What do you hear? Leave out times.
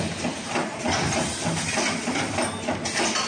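JBZ-500E 30-ton hydraulic paper plate machine running: a steady hiss with a dense, rapid clatter and clinking of metal parts, over a faint steady hum.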